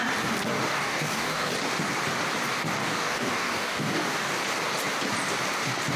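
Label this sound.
horse hooves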